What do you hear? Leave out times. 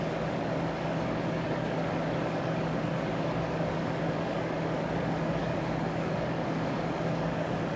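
Whirlpool-built Hampton Bay 25-pint dehumidifier running steadily: its fan's rush of air over a constant hum from the fan motor and reciprocating compressor. The unit is running properly with its refrigerant charge intact, its coil cooling.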